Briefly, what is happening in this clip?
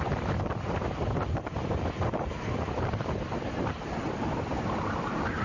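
Wind rushing over the microphone with road and engine noise from a moving vehicle.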